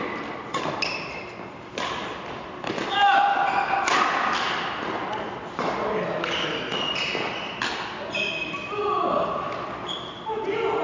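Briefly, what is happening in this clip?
Badminton doubles rally: a quick run of sharp racket strikes on the shuttlecock.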